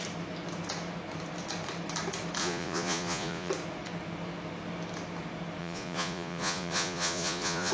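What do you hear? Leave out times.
A metal spoon stirring cold coffee in a glass, clinking against the glass and ice cubes.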